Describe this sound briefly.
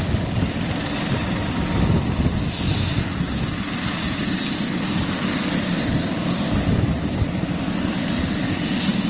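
Airbus H145 helicopter's twin turboshaft engines running on the ground.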